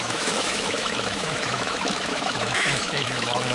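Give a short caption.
Small spring-fed stream trickling steadily.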